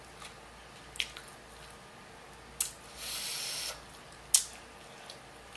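Mouth sounds of chewing: a few sharp wet smacks, the loudest about four and a half seconds in, and a hiss of breath blown out through pursed lips lasting just under a second, about three seconds in.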